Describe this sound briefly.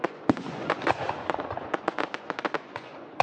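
Fireworks display: a rapid succession of dozens of sharp bangs from bursting shells over a continuous dense crackle.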